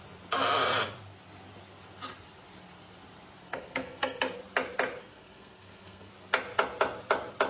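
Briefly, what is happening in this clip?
Chickens clucking and squawking in short bursts.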